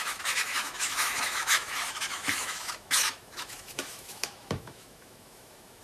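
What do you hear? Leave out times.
Tip of a squeeze bottle of liquid glue rubbing and scraping across paper in quick repeated strokes as glue is laid down.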